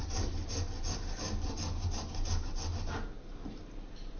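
Fresh ginger being grated on a small green plastic turtle-shaped grater: repeated rasping scrapes, about two or three strokes a second, with a short pause a little past three seconds in before the strokes resume.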